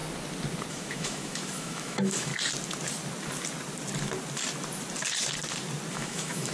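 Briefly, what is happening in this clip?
Footsteps on a dirt and gravel path: a handful of scattered crunches and knocks over a faint steady hiss.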